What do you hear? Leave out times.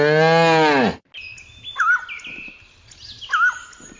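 A series of farm-animal calls.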